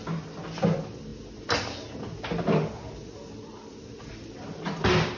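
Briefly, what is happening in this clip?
Five or so separate knocks and clicks from objects being handled and set down on a kitchen counter, spaced unevenly.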